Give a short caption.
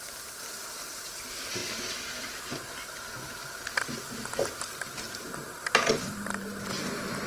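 Scattered light clicks and clatter of handling.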